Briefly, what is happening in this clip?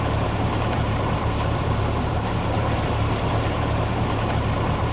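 Kent 28 motorboat's engine running steadily at low speed with a constant hum, mixed with water noise.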